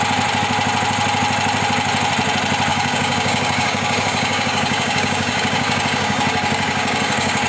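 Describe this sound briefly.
Petrol engine of a homemade mini tractor idling steadily, with an even fast firing pulse.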